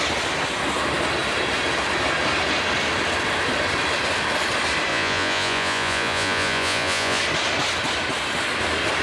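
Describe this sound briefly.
A freight train's open-top hopper cars rolling past: a steady, continuous wheel-on-rail rumble with a regular clicking of wheels over the rail joints.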